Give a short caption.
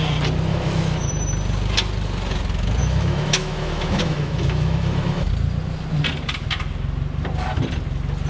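Tractor engine running steadily as it works a front grapple to pick up and carry logs, with scattered knocks and clunks throughout.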